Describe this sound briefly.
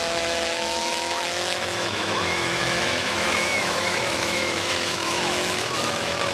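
Four-cylinder demolition derby cars revving their engines up and down as they ram one another.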